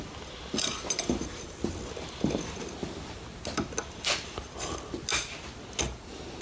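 Scattered light metal clicks and clinks of steel clutch plates being handled and seated in the forward clutch drum of a John Deere 310D reverser, with a sharper clink about five seconds in.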